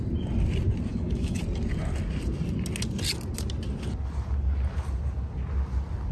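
Dry twigs and brush crackling as they are handled, with a few short sharp snaps in the middle, the loudest a little over two and a half seconds in.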